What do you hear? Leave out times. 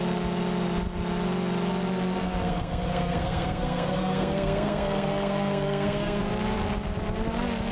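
Quadcopter drone's electric motors and propellers buzzing loudly and steadily, the pitch wavering up and down as the motors change speed in flight.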